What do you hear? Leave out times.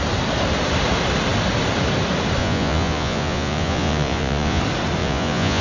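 Pacific Ocean surf breaking and churning white over a rocky shore, a steady rushing noise of water with no pauses.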